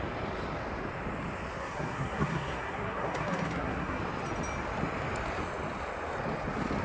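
Boeing 787-8 Dreamliner on final approach with its landing gear down, its jet engines giving a steady rushing roar, mixed with wind on the microphone. There is a brief louder bump about two seconds in.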